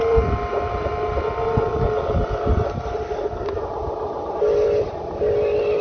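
A steady horn-like tone, then two stretches of a fast warbling beep about five seconds in, over a low irregular rumble.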